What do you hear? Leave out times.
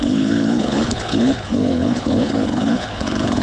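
Husqvarna TE300 single-cylinder two-stroke enduro engine revving up and down under the throttle while the bike is ridden over rough trail.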